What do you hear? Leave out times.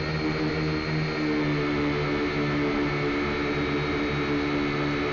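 Syma X5C quadcopter's four small brushed motors and propellers whining, picked up close by the drone's own onboard camera.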